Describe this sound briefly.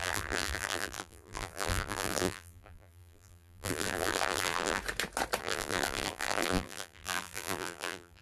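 Loud crinkling and rustling of a glossy plastic pouch of Iclay air-dry clay as a hand reaches into it, in two long stretches. Before and after, softer sticky clicks of slime being kneaded and pressed.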